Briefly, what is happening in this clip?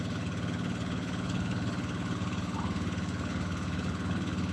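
Motorised outrigger boat's engine running steadily, with an even, unchanging pitch.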